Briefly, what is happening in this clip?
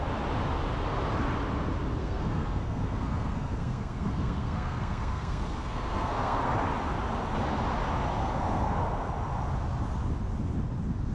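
Car driving along a city street.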